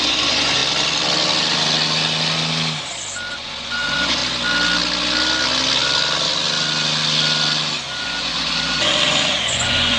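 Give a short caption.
Heavy military armoured trucks' diesel engines running and labouring over rough ground.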